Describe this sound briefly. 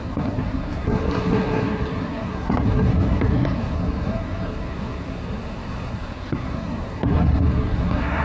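Aerial fireworks shells bursting in the sky.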